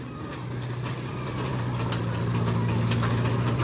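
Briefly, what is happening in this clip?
A small fairground kiddie train ride running around its circular track.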